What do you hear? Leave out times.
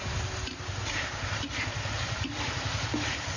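Eel pieces sizzling in a steel wok while a metal ladle scrapes and clinks against the pan.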